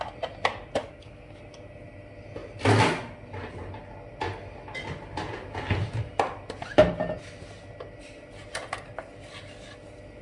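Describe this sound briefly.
A spoon stirring a simmering stew in a stainless steel Saladmaster pot.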